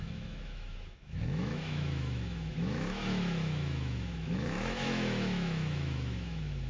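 Lexus GX470's V8 exhaust, running through a MagnaFlow xMOD universal muffler with the No Drone Technology module, revved from idle about four times. Each rev climbs quickly in pitch and falls back slowly, the first one lighter. The exhaust note stays fairly subdued, since this is the most muffled, drone-cancelling setup.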